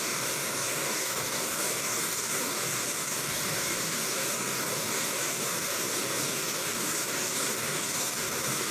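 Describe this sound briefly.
Steady rush of shallow river rapids, water pouring white over rocks.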